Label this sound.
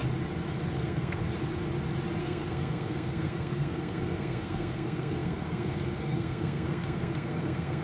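frying food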